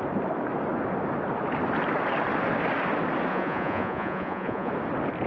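Ocean surf and moving seawater making a steady, even wash.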